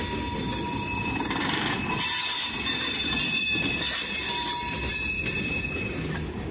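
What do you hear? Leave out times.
Freight cars of a mixed manifest train rolling past close by, the wheel flanges squealing against the rails in high, steady tones that come and go in several long stretches, over the low rumble of the wheels.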